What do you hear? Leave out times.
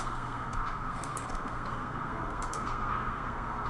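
Scattered clicks of someone working a computer, about a dozen, often in quick pairs, over a steady low hum.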